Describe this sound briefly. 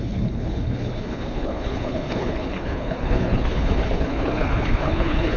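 Wind rumbling on a GoPro microphone, with road noise, as an e-bike pulls away under pedal assist, growing louder as it picks up speed.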